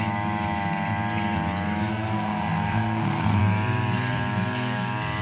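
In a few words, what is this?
brush cutter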